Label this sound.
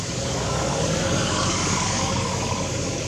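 vehicle engine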